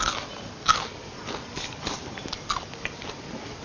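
A person biting into and chewing a crisp fried chakali made from fasting flour (upvas bhajani) and potato, giving a series of short crunches about every half second, loudest in the first second. The crunch shows the chakali is crisp and crunchy, as the cook calls it.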